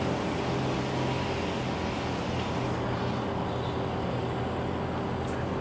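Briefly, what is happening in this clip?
A recording of a steady mechanical rumble with a constant low hum, like a large vehicle's engine running, played over loudspeakers.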